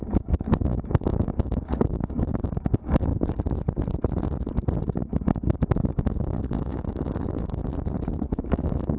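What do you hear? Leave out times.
Mountain bike ridden over a rough cross-country trail, heard through a mounted camera: a constant low rumble of tyres and wind on the microphone, with many irregular rattles and knocks from the terrain.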